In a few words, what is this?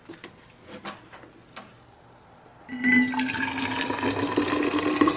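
liquid filling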